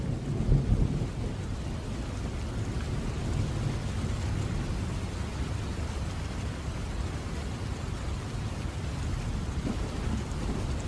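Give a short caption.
Heavy rain pouring down steadily.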